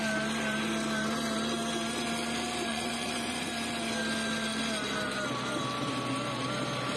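Small tractor's engine running under way, with a steady high-pitched whine over it; the pitch dips slightly about five and a half seconds in.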